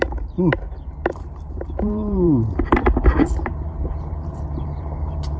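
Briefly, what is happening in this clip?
A man drinking from a plastic cup.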